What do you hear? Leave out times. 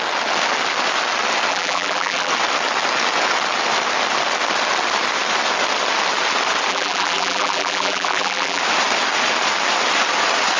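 Heavy rain falling steadily, an even dense hiss with no breaks.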